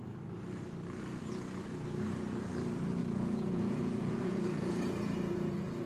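A motor vehicle's engine passing by, growing louder to a peak about halfway through and then fading. A single light knock of a cleaver on a wooden chopping board comes about six seconds in.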